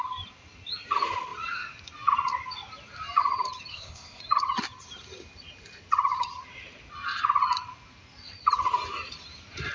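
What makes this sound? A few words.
bird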